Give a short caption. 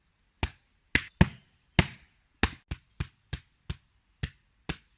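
Wood being split into kindling on a chopping block.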